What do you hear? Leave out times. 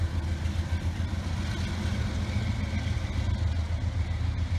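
Canadian National diesel freight locomotives passing slowly at close range, their engines making a steady low drone.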